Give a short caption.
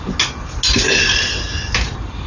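Toyota 2AR-FE cylinder head's valve parts clinking and tapping as exhaust valves and springs are pulled out by hand: scattered light metal clicks.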